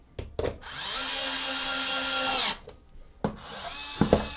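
Small electric screwdriver driving screws into an Xbox One S's metal shield. Its motor whine spins up about a second in, holds steady and winds down, then a few sharp clicks follow as the bit is moved, and it spins up again near the end.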